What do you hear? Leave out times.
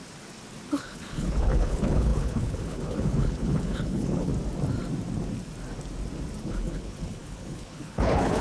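Steady rain with rolling thunder.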